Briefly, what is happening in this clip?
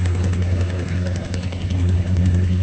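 An engine running steadily, a constant low hum with no change in pitch.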